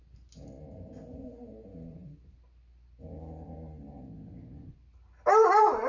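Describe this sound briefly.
Two dogs play-fighting: an older beagle barks and bays in loud, repeated bursts, with lower, drawn-out play growls in between.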